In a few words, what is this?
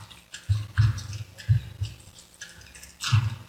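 computer mouse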